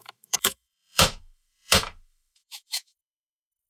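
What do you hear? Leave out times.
Hand restoration work on an antique saw.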